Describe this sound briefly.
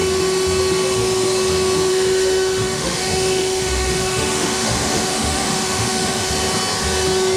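Canister wet-and-dry vacuum cleaner running steadily with a strong whine, its hose nozzle sucking up drilling dust from aerated-concrete blocks along the base of a wall; the whine wavers briefly a few times as the nozzle moves.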